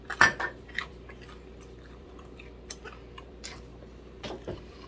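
Close-up chewing of a bite of cheese pizza: short wet mouth clicks and crunches, loudest about half a second in, then sparser ones.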